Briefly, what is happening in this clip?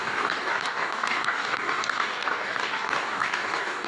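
Audience applauding: a dense patter of many hands with sharp single claps standing out at a steady pace.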